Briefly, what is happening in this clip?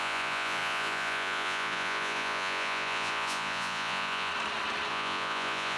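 Märklin HO-scale model train, an electric locomotive hauling coaches, running steadily over three-rail track with a whirring rumble of motor and wheels.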